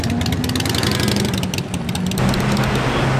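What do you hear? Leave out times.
Lamborghini supercar engines, a Huracán V10 and an Aventador V12, revving and accelerating in slow city traffic, the pitch rising and falling with each blip of the throttle.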